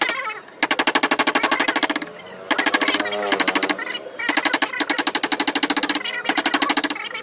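Carving chisel driven into teak by rapid hammer taps, about a dozen strokes a second, in runs of one to two seconds with short breaks between.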